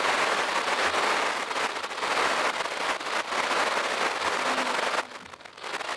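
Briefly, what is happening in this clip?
Audience applauding loudly and steadily.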